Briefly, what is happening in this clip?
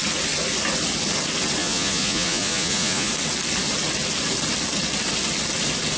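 Breaded shrimp deep-frying in a pot of hot oil, a steady sizzle, while a slotted spoon lifts the pieces out.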